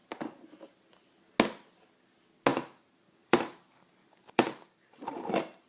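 A baby banging on a plastic high-chair tray: a series of sharp knocks, about one a second, ending in a short clatter.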